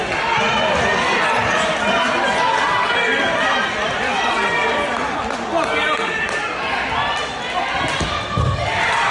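Crowd chatter echoing in a gymnasium, many voices talking at once, with a few sharp knocks. The voices swell near the end.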